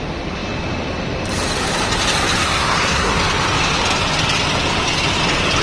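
Bag-packaging machine with heated vertical and horizontal sealers running just after being started: a steady mechanical running noise, with a hiss joining about a second in.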